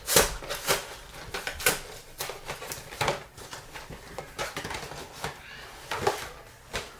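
Cardboard collection box and its packaging being opened by hand: irregular rustling and crackling with sharp snaps, loudest about half a second in.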